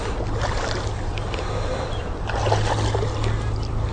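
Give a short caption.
Steady rush of a flowing river's current, with a low rumble under it and a few faint clicks.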